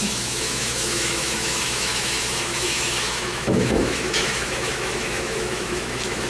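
Water running from a tap, a steady hiss that starts abruptly, with a short dull thump about three and a half seconds in.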